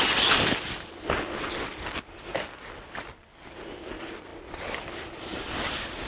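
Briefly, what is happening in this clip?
Irregular rustling and crunching handling noise, like footsteps and fabric or gear being moved about, in uneven bursts.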